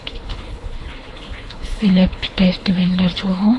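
Computer keyboard keys clicking as a name is typed. About one and a half seconds in, a voice speaks a few low, indistinct syllables.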